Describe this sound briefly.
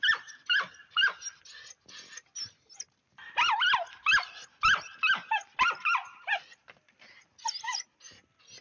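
Dog whining and yelping in repeated bursts of quick high cries.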